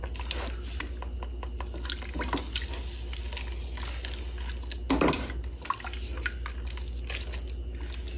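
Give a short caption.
Silicone spatula stirring and pressing a thick, gummy cornstarch-and-sugar-syrup mixture in a stainless steel pan: wet squelching with irregular knocks of the spatula against the pan, three of them louder. A steady low hum runs underneath.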